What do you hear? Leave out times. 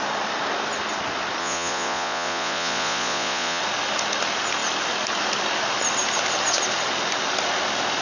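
A narrowboat's engine running steadily as the boat cruises, under an even hiss.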